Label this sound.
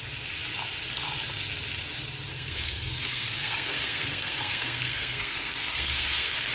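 frying food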